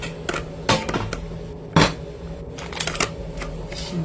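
A few sharp clicks and knocks of things being handled on a kitchen counter, the loudest about two seconds in, over a steady low hum.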